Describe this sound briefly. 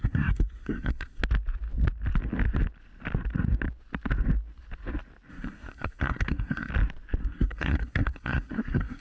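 GoPro's own microphone on a skier floundering in deep powder snow: an irregular run of rustling, crunching and knocks as skis, body and camera move through the snow, with wind rumbling on the microphone.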